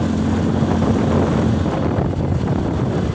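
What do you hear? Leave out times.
ATV (quad bike) engine running steadily while riding, with a loud continuous rumble and rush.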